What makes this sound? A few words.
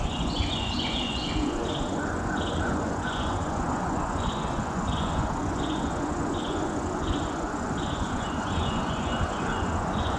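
insect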